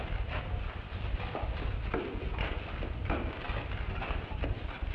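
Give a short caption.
Shovels and a pick digging into earth and rubble on a stone church floor: a string of irregular scrapes and thuds as several diggers work at once.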